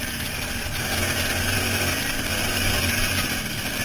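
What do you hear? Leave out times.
ATV engine running while riding a rough dirt trail, its low note swelling and easing off in stretches with the throttle, over a steady rush of wind and ground noise with occasional jolts.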